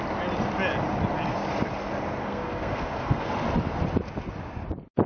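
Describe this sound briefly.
Wind rumbling on the camera microphone, a steady hiss with faint voices under it, ending abruptly.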